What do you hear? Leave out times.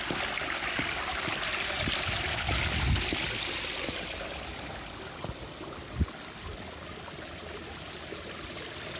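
Steady rush of running water from a backyard swimming pool's water feature.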